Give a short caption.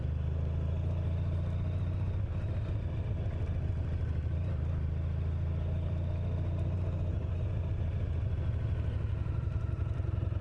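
Honda VFR1200X's V4 engine running steadily at low speed while the motorcycle rolls slowly across a parking lot.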